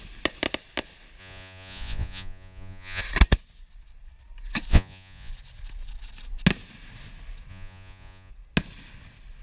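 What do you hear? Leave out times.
Fireworks being fired at close range.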